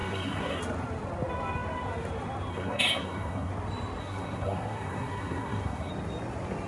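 Street traffic noise: motorbikes and auto-rickshaws passing with a steady low rumble, and a brief high horn toot about two and a half seconds in.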